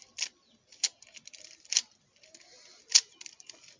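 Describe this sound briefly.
A plastic 3x3 Rubik's cube being turned by hand.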